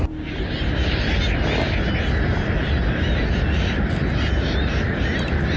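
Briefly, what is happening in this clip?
Many birds calling over one another in quick, overlapping short cries above a low rumble.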